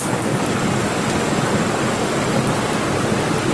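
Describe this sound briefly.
Shallow rocky forest stream rushing steadily over stones.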